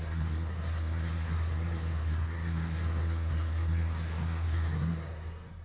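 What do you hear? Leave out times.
Boat motor running steadily under way, a constant low hum.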